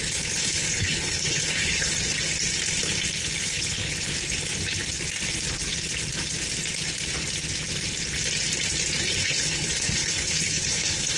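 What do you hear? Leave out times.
Steady rain on a window pane: a dense hiss of fine crackle from countless droplets, with the odd louder single drop tapping on the glass.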